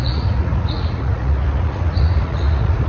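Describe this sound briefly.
Ducklings peeping.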